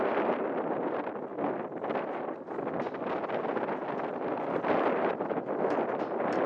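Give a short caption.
Wind buffeting the camera's microphone outdoors, a steady rushing that rises and falls in gusts.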